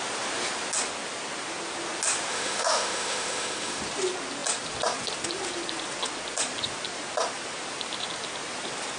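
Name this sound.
clicks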